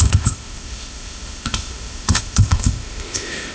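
Keystrokes on a computer keyboard, a few scattered clicks in two short flurries, one near the start and one around the middle, as text in a form field is corrected to capital letters.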